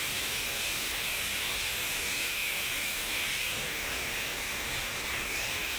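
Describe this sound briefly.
Loud, steady rushing of water pouring over a check dam, an even hiss-like sound with no pauses or changes in rhythm.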